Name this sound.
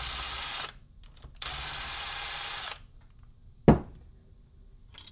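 power drill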